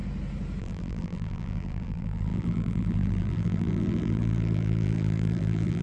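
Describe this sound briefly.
Jeep Grand Cherokee ZJ 5.9 V8 engine heard from inside the cabin under hard acceleration: a steady run.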